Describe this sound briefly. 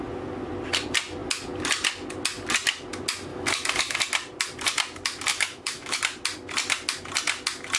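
Tokyo Marui Hi-Capa airsoft pistol being put back together.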